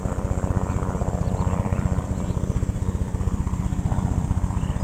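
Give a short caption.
Rural outdoor ambience with scattered short, steady-pitched calls over a constant thin high hiss.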